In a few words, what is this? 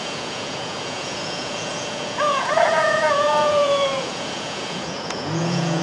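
rooster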